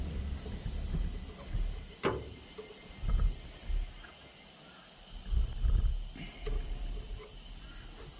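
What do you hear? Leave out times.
Irregular low bumps and rumbles as a seized, rusted part on a Fiat 615 tractor is wrenched back and forth by hand, rocking the tractor; the part is still very tight.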